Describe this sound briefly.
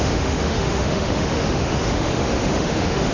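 Whitewater of the Starzlach mountain creek rushing over boulders and small falls in a narrow rock gorge: a steady, loud rushing noise that does not change.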